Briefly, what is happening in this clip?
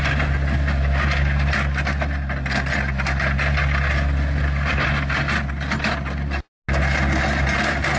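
Doosan mini excavator's diesel engine running steadily as the machine works its boom and bucket, with frequent clattering knocks over the engine hum.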